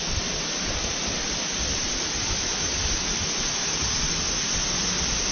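Steady rushing of a mountain valley stream beside the path, with uneven low thuds from walking underneath.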